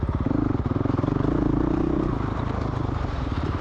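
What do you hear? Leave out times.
Dirt bike engine running hard over rough ground.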